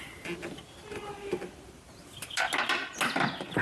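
Hands working parts inside a car door during reassembly: a sharp click at the start, a few faint knocks, then a burst of clattering and rattling clicks near the end.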